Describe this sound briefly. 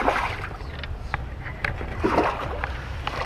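Baitcasting reel being cranked in on a hooked bass, with scattered sharp clicks and three short bursts of splashing. A steady low rumble of wind sits on the microphone throughout.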